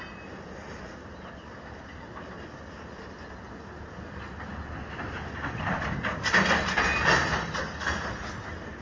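Coal train wagons rolling past over a small rail bridge, a steady rumble of wheels on rail. About five and a half seconds in it swells into a louder stretch of rapid clattering that lasts a couple of seconds, then eases back.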